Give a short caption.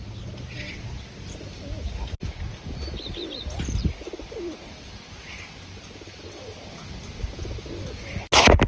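Pigeons with faint cooing and chirps.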